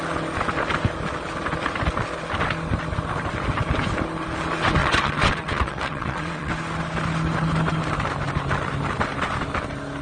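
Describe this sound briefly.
Yamaha 200 outboard jet drive running at wide-open throttle, a steady engine drone with wind and water rushing past the hull. The engine note shifts slightly in pitch a few times, and the rush of wind and water gets louder in the later part.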